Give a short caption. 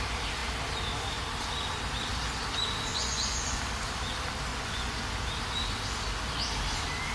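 Birds calling.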